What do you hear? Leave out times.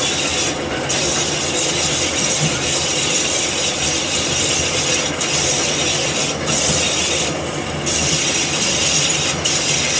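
Riding noise inside a moving railway carriage: a steady rumble of wheels on rail, with the coach rattling and a few sharp knocks.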